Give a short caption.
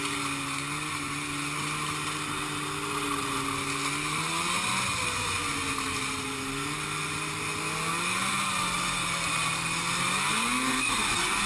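Snowmobile engine running under way.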